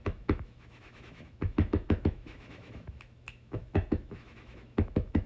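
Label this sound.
hand tapping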